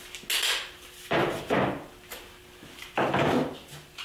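Several irregular hard clunks and knocks, the loudest about one and a half seconds in and again near three and a half seconds, over a faint steady hum.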